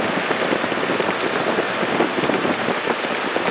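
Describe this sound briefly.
Carrier WeatherMaker 50TCQD rooftop heat pump going into defrost: a rough, crackly noise.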